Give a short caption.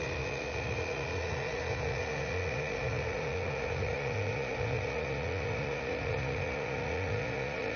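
Northern Ridge twin 12-volt onboard air compressor running under load as it pumps up tyres through an air-up manifold, a steady pulsing hum with a high whine.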